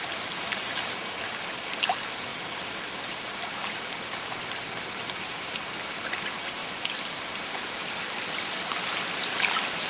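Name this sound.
water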